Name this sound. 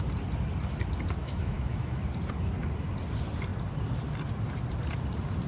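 bird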